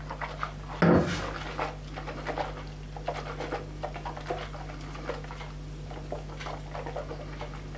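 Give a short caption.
A person holding a sip of watered-down cask-strength Islay whisky in the mouth, with faint wet mouth clicks and lip smacks scattered throughout.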